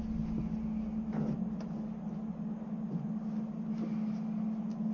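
A nylon cam strap being worked over a kayak in a pickup bed: scattered light clicks and rustles of strap and buckle, over a steady low hum.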